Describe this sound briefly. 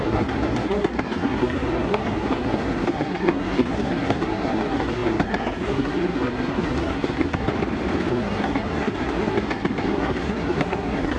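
Freight train wagons rolling past steadily, the continuous noise of steel wheels running on the rails.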